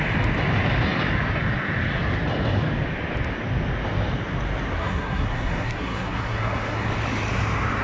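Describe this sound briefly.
Mixed freight train rolling across a steel truss bridge.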